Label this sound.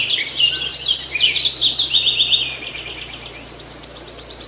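birds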